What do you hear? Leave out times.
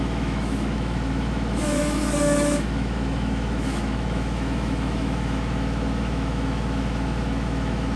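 Kubota L3700SU compact tractor's diesel engine running steadily at raised throttle while it powers the backhoe hydraulics.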